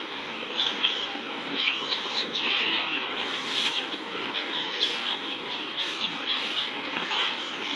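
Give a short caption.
Small birds chirping in quick short notes over a steady mechanical drone.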